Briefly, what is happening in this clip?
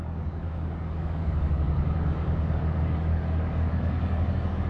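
Big diesel trucks running close by: a deep, steady engine drone that swells and eases.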